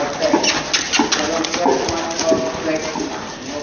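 Horse's hoofbeats on the soft sand footing of an indoor riding arena, irregular soft strikes, with a low voice talking in the background.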